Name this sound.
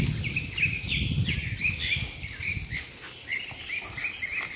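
tree branches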